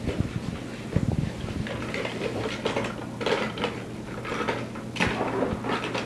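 Die-cast Hot Wheels toy cars clinking and clattering against each other as hands rummage through a plastic bucket full of them, in irregular bursts of small knocks.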